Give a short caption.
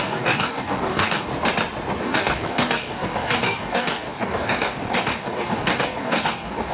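WAP-7 electric locomotive and its express passenger train passing at speed.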